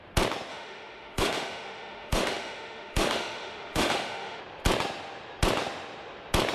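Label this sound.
rifle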